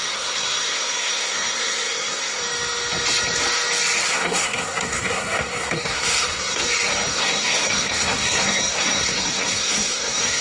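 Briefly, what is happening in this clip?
Vacuum cleaner running steadily with a constant whine and hiss of suction, and occasional knocks as the nozzle works over the car's boot floor.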